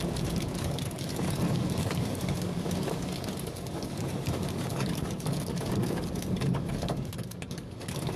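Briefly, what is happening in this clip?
Torrential rain mixed with hail from a supercell thunderstorm, pelting the road and the car in a dense, steady hiss.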